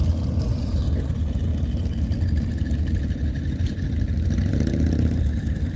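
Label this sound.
motorcycle engine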